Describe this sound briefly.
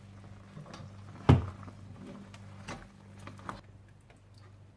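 A few light knocks and clicks of kitchen utensils against a cooking pot.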